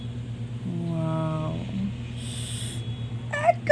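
A woman's wordless cooing over a steady low background hum. A low hum lasts about a second, then a brief soft rustle of fabric, then a rising high-pitched "ooh" near the end, which is the loudest sound.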